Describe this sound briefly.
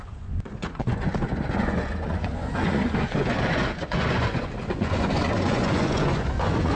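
Ford F-250 pickup with a Fisher snowplow pushing deep snow, its engine running under a constant low rumble and the blade scraping and shoving snow across the pavement. The noise swells and falls in several long surges as the truck makes its passes.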